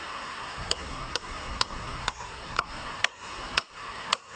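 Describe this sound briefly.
Creek water running steadily.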